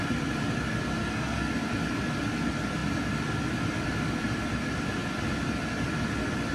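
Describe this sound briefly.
Steady drone of the ventilation and equipment fans in an IMAX 70mm film projection booth: a broad rushing noise with a high fan whine held on two steady pitches.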